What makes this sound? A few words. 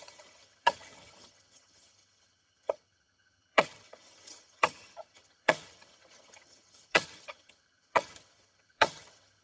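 wood chopping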